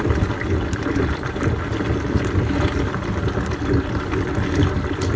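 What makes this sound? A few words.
toy washing machine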